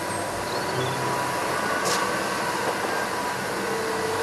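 MAN concrete mixer truck's diesel engine running as the truck moves slowly along a street, a steady vehicle rumble with traffic noise.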